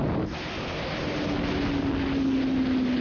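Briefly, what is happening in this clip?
Honda CBR1000 inline-four sport-bike engine heard from on board while riding, its note slowly rising and falling with the throttle several times. Wind rushes steadily across the microphone.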